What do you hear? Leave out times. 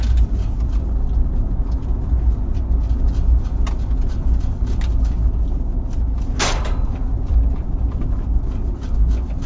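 Truck jolting over bumps: a steady low rumble with scattered creaks and knocks.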